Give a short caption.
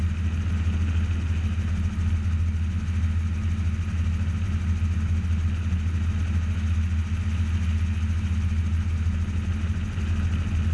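Helicopter in flight, heard from on board: a steady, loud low drone of engine and rotors with a fainter steady whine above it, unchanging throughout.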